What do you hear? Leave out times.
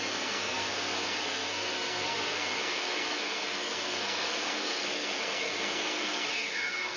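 Table saw and dust extractor running with a steady whine.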